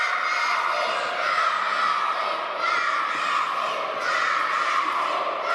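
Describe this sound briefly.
A group of young children shouting and cheering without a break, many high voices overlapping, urging on a classmate running an obstacle course in a sports hall.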